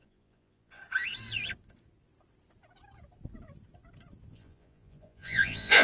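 Cordless drill run in two short bursts into a hardwood bed board, its whine wavering up and down in pitch. The second burst is louder and winds down sharply as the trigger is let go.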